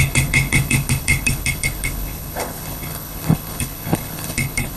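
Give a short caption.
Stencil brush pouncing paint through a plastic stencil onto a painted glass demijohn.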